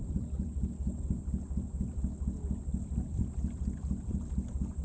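Low, steady, fluttering rumble of a boat's motor mixed with wind buffeting the microphone, heard from aboard the moving boat.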